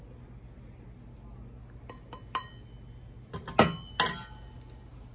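A metal measuring cup clinking against a glass jar and a mesh sieve while rice flour is scooped and sifted: a few light clicks about two seconds in, then louder ringing clinks near four seconds.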